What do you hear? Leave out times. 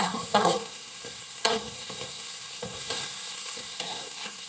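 Julienned carrots and green capsicum sizzling in hot oil in a metal wok while a metal spoon stirs them, with a few sharp scrapes and clinks of the spoon against the pan over the steady sizzle. The sizzle means the capsicum's water is still cooking off.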